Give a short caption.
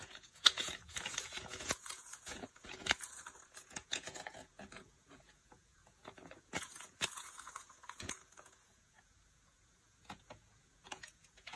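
Unwrapping a Kinder Joy egg by hand.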